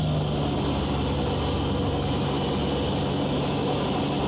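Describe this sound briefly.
Cabin noise of a Velocity S-FG's 180 hp pusher engine and propeller on final approach: a loud, steady drone whose low tone steps up and down several times as the power changes.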